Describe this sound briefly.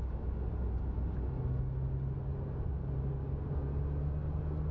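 Porsche 911's flat-six engine at racing speed, heard from inside the cabin.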